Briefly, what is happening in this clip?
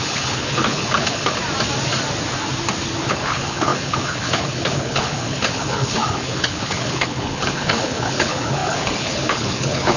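Noodles and vegetables sizzling on a flat steel teppanyaki griddle with a steady hiss. Metal spatulas clack and scrape sharply and often against the plate as the noodles are tossed and turned.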